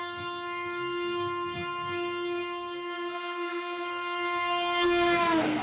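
WAP7 electric locomotive's air horn sounding one long, steady blast as the Rajdhani Express approaches at high speed. Near the end the horn's pitch drops as the locomotive passes, and the loud rush of the passing train takes over.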